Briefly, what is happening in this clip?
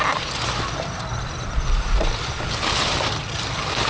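Pruning shears snipping through pepper stems, with leaves rustling as the large green bell peppers are pulled from the plants.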